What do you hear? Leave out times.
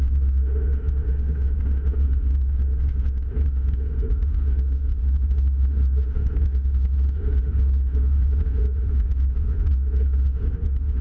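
Heavy, steady wind rumble on the microphone, with tyres rolling over a dirt road, as a bike rides downhill at speed.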